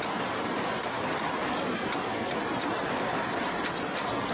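Rushing river water running over rocks, a steady loud hiss, with light, sharp clicks and taps coming irregularly about two or three times a second.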